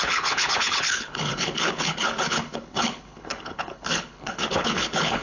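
A metal file rubbed quickly back and forth across the edge of a 3D-printed plastic part to ease a tight fit, about nine strokes a second; after about a second it gives way to a few slower, separate scraping strokes.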